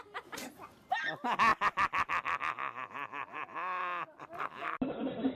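A woman laughing hard in a quick run of high-pitched bursts, ending in one long drawn-out note.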